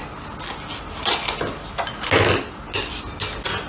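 Plastic cling film being pulled and pressed over a container of dough: a few short sharp crackles and knocks, the loudest about two seconds in.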